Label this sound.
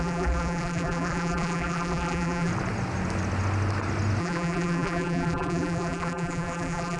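traffic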